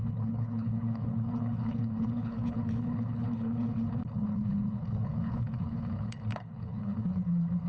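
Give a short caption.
Mountain bike tyres humming on paved path, with a steady low drone whose pitch drops and rises with the bike's speed.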